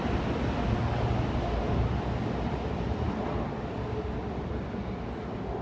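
Train running with a steady low rumble and rushing noise that slowly fades.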